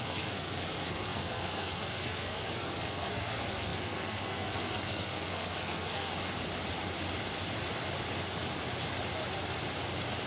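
Steady rush of running water from a rocky mountain stream below a waterfall.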